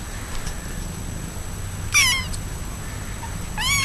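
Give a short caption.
Sixteen-day-old Maine Coon kittens mewing.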